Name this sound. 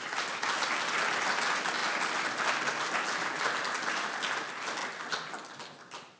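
audience applause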